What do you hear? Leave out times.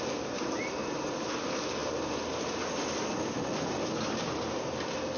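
Liebherr R 980 demolition excavator at work: the diesel engine runs steadily under a continuous rattling rumble of demolition.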